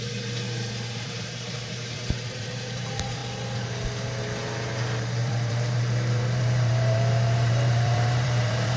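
Ninja Foodi XL Grill & Griddle running mid-cook: the steady hum and rush of air from its fan. It gets somewhat louder about halfway through, with a couple of faint clicks early on.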